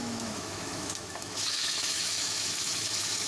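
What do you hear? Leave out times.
Garlic and ginger sizzling in hot oil in a pot.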